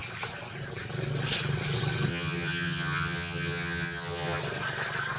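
A motor vehicle's engine running steadily, a low hum with a hiss of noise over it, growing louder about a second in. A brief high hiss about one and a half seconds in is the loudest sound.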